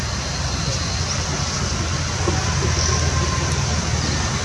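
A steady low-pitched rumbling noise with no distinct events.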